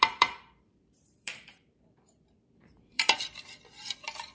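Four quick sharp clinks, then after a pause a metal spoon stirring olive oil and lemon juice in a plastic measuring jug, clinking rapidly against its sides from about three seconds in.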